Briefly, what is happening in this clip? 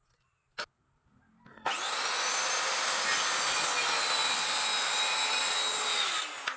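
Hand-held electric circular saw cutting into a thick wooden plank.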